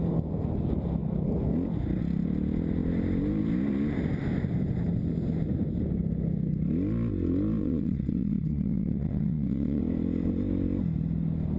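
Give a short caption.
Kawasaki KX250F's single-cylinder four-stroke engine being ridden hard, its pitch rising and falling again and again as the rider opens and closes the throttle and shifts gears.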